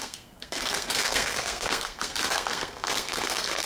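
Plastic snack bag crinkling and rustling as it is handled, an irregular crackle that starts about half a second in.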